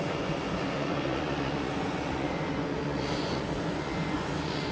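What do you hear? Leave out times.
Radio-controlled scale model trucks running: a steady mechanical hum with whines that slowly rise and fall in pitch.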